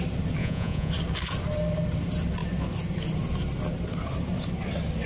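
Banana leaf being handled and folded by hand: faint crinkling and rubbing with a few sharp clicks, the loudest about one and a half seconds in.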